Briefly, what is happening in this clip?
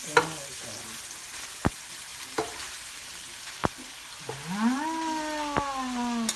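Food sizzling in a hot wok while a wooden spatula stirs it.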